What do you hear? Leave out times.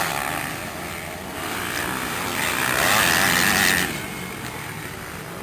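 Motocross dirt bike engines revving hard as riders race by, the pitch rising and falling with each throttle change and gear shift.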